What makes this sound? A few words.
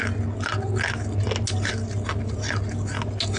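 clay crunching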